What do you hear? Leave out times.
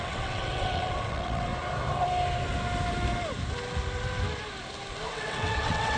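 A Pro Boat Sonic Wake RC boat's brushless electric motor whining as the boat speeds across the water, over a low rumble.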